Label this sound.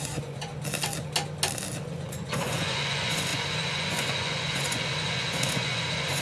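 hammer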